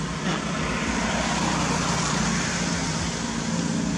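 A motor vehicle going past: its noise swells to a peak about two seconds in and eases off, over a steady low engine hum.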